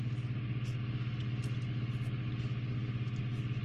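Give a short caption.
A steady low machine hum, like a motor or fan running, with a stack of even tones.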